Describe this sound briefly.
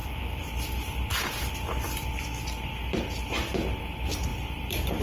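Scattered light clicks and taps of hands taking the rope and handle off an outboard motor's recoil starter, over a faint steady hum.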